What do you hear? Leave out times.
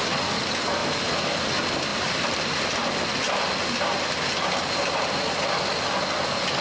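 Diesel engine of a sugar cane elevator-loader running steadily at low speed.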